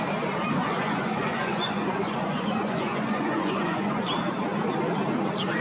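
Shallow stream running steadily, with scattered short, high chirps from small birds.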